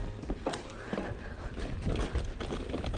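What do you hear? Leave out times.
Mountain bike riding over slickrock sandstone: tyres rolling and grinding on gritty rock, with irregular clatter and knocks from the bike over the bumps and a steady low rumble underneath.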